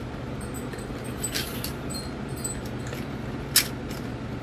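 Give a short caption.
Scattered small plastic clicks and rattles from a Sony WM-FS495 Walkman's casing being handled and snapped back together.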